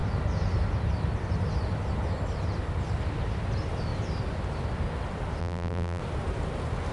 Haibin Rd., Tongxiao Township 苗栗縣 - Traffic sound
Traffic sound, The train runs through
Zoom H2n MS+XY +Spatial audio
24 March 2017, ~12:00